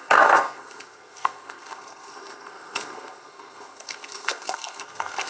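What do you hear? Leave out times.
Pancake batter being made in bowls: liquid pouring and utensils clinking and scraping against the bowls.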